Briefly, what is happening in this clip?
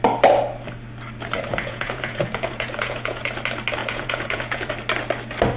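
Wire whisk beating thick cornbread batter in a plastic mixing bowl.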